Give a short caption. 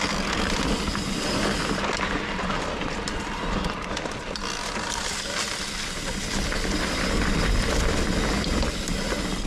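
Trek Rail 7 electric mountain bike being ridden on a dirt trail: steady rolling and rattling noise from tyres and bike, with scattered sharp knocks from bumps.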